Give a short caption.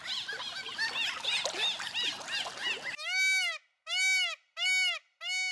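Dolphins chattering with many rapid, overlapping squeaks and whistles.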